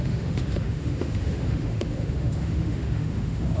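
Street noise of a busy market with motorbike traffic: a steady low rumble with a few faint clicks.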